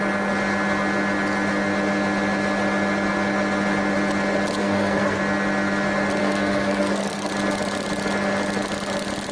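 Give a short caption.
Sewing machine running steadily as it stitches around the edge of a leather coaster, its motor humming under the rapid stitching.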